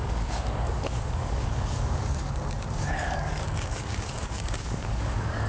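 Loud, steady rumbling and crackling noise on the camera's microphone that starts suddenly, with no clear voice or other source standing out.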